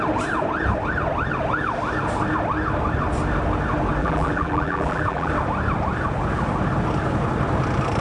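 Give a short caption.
Heavy lorry diesel engines running as the vehicles pass slowly.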